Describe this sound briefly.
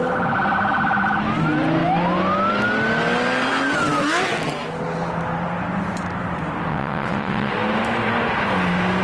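Several high-performance sports cars accelerating hard past one after another, engines revving up through the gears with sharp drops at each shift and falling in pitch as each car goes by.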